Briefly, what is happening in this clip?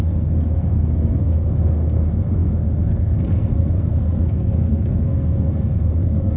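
Steady low roar of an Airbus A320-family airliner's jet engines and rushing air heard from inside the cabin while climbing out after take-off, with a faint steady hum over it.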